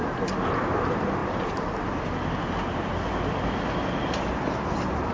ул. Донская, Москва, Россия - Donskoy Monastery
The territory of the Donskoy Monastery. I sat on a bench and listened to what was happening around me. Frosty winter day, January 27, 2020. Recorded on a voice recorder.